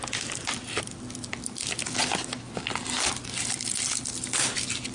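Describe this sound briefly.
Foil-laminate MRE cracker pouch crinkling and crackling as it is torn open by hand.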